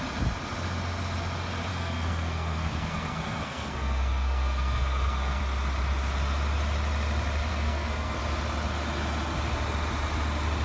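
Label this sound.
truck engine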